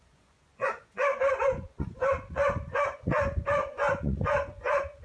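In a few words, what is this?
dog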